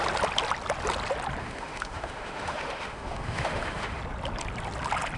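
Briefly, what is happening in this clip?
Small lake waves lapping and splashing against shoreline rocks, a steady wash that rises and falls in irregular surges.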